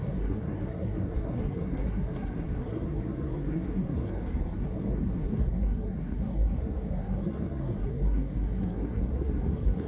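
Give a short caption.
Car driving at speed on an open highway: a steady low rumble of engine and tyre noise.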